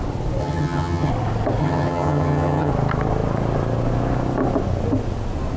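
A motor running with a low steady hum, fuller through the middle, with scattered sharp clicks and light knocks, the sharpest near the end.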